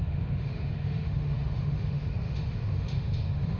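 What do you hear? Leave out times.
Steady low rumble of a storm at sea heard aboard a ship: wind and heavy breaking waves.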